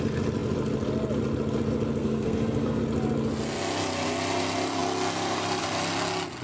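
Pickup truck engine held at steady high revs during a burnout. From about three and a half seconds in, a truck engine revs hard as it churns through a mud pit, with mud and water splashing.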